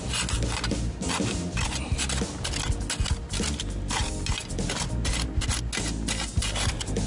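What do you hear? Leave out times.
Metal hand digger blade stabbing and scraping into hard, dry soil, in quick irregular strokes with crunching dirt.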